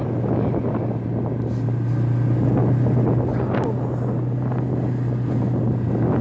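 Tractor-trailer engine running as a steady low drone while the truck passes, dying away near the end, with wind buffeting the microphone.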